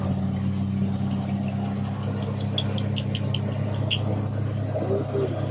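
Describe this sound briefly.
Steady low rumble of a car driving, heard from inside the cabin.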